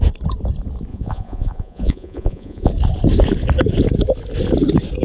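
Water sloshing and gurgling around a GoPro at the water's surface, with many irregular knocks and scrapes on the camera as a dog grabs it in its mouth. The knocks come thicker from about halfway through.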